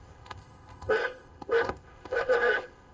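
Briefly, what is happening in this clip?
Ford Explorer car horns, including an Explorer ST's, sounded in many short honks, mostly in quick pairs.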